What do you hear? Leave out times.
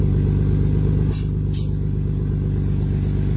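Off-road 4x4's engine running at a steady speed.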